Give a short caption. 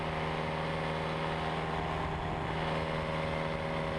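Engine and propeller of an open weight-shift ultralight trike running at a steady cruise setting, a constant loud drone.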